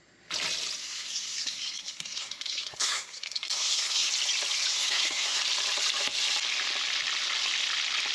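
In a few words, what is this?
frying fish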